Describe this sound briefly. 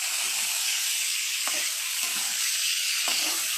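Kouwal fish frying in hot mustard oil in an aluminium kadhai: a steady sizzle, with a metal spatula now and then scraping the pan as the fish is turned.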